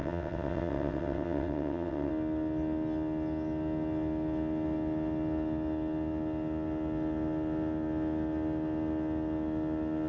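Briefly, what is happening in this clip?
Airbus A320's jet engines heard from inside the passenger cabin while the airliner climbs after takeoff: a loud, steady drone with several unchanging tones running through it.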